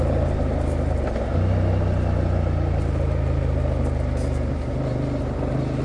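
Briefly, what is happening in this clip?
Honda XL750 Transalp's 755 cc parallel-twin engine running steadily while the motorcycle cruises.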